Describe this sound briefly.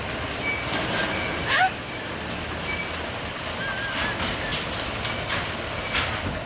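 Reverchon spinning roller coaster car running along its steel track, giving a steady rumble with clatter.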